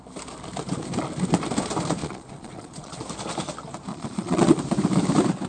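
Fantail pigeons bathing in a tub of water, splashing and beating their wings in it in two bouts of rapid flapping.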